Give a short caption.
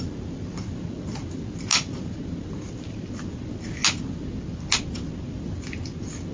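Kitchen scissors snipping through cooked squid on a plate.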